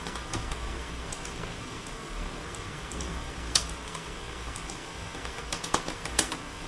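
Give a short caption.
Computer keyboard keys and mouse buttons clicking now and then, about a dozen separate clicks spread unevenly over a steady low hum.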